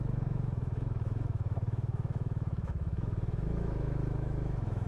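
Bajaj Dominar's single-cylinder engine working hard under load as the motorcycle is pushed through a difficult off-road stretch, a steady fast pulse whose note shifts briefly about two-thirds of the way through.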